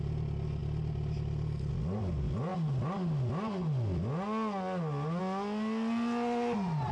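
A sport motorcycle engine being revved hard while standing. It holds a steady high note for about two seconds, then gives a quick run of throttle blips that rise and fall, then is held high before dropping and rising again near the end.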